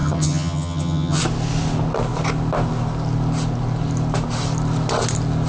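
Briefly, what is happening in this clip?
Dog tearing and licking at a greasy cardboard pizza box: irregular scrapes, crackles and snaps of cardboard, over a steady low hum.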